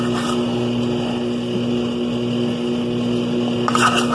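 Steady electrical hum. Near the end comes a brief clatter of scrapes, a spoon scraping pudding out of a plastic snack cup.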